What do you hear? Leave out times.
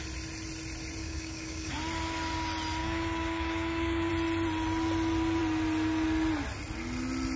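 Electric gear motors of a Huina 1593 RC excavator whining as the boom, arm and bucket are worked.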